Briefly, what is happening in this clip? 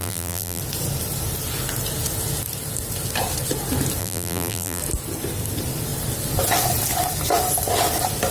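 Green cashews, curry leaves and spices sizzling in ghee in a nonstick frying pan, stirred and scraped with a wooden spatula.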